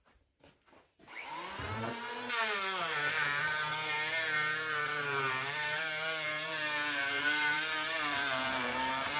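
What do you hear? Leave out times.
Handheld electric planer making two long passes along a rough-sawn 2x4: each time the motor spins up with a rising whine, its pitch wavers and dips as the blades cut.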